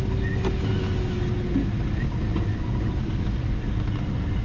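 Steady rush of airflow and wind noise in the cockpit of a Ventus cT glider on final approach, with a faint thin whistle that sinks slightly in pitch.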